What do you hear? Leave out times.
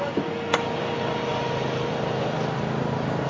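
Steady low rumble of a vehicle engine or road traffic.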